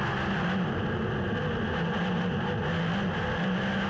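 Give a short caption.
Sprint car's 410 V8 heard from the onboard camera, running hard at race speed with wind and dirt noise.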